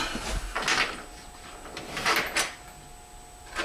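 Small metal bolts clinking and rattling as they are picked through and handled on a tabletop, a few short clatters a second or so apart.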